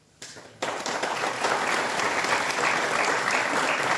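Audience applause: a few scattered claps, then the clapping fills in about half a second in and holds steady.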